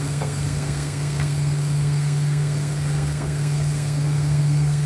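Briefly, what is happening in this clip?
Sliced onions sizzling as they sauté in hot oil in a pan, with faint stirring ticks, over a steady low hum.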